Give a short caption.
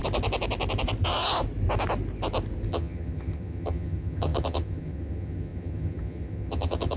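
Southern red-billed hornbills calling.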